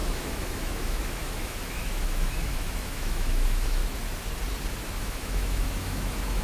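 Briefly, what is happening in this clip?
Steady, even noise with a low rumble underneath and no distinct events.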